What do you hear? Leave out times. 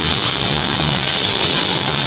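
Low, steady rumble of a GE GEA-class diesel-electric locomotive approaching slowly.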